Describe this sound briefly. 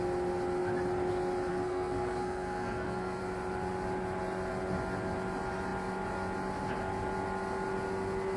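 Interior running sound of a JR 115-series electric multiple unit's motor car under way: a steady hum and whine from the traction motors and gears over the rumble of wheels on rail.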